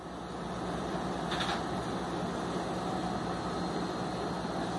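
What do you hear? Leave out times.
Yui Rail 1000-series straddle-beam monorail train running, heard from inside the front cab as it pulls away from a station.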